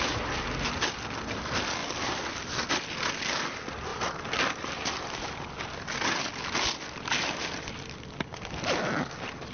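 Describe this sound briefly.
Loud, continuous rustling and crackling right on the phone's microphone: cloth of a bag or clothing rubbing over it as the phone is handled.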